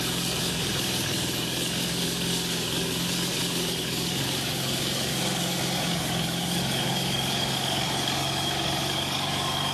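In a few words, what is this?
diesel engine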